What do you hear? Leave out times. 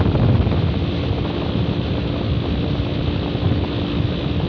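Motorcycle engine running at a steady cruising speed, with heavy wind noise on the microphone.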